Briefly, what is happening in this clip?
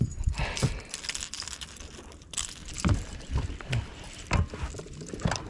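Irregular knocks, clicks and rattles of fishing gear being handled in a boat: rod, reel and lure hooks.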